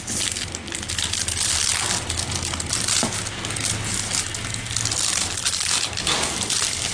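Crinkling and crackling of a chocolate bar's gold foil inner wrapper as hands unfold and peel it open, many small crackles with a sharper click about three seconds in.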